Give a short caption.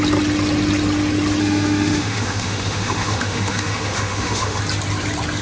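Water running and trickling into a fish tank from a pipe outlet, over a steady low pump hum.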